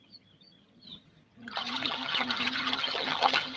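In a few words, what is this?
water splashing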